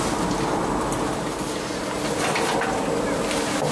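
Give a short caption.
Steady quiet background noise.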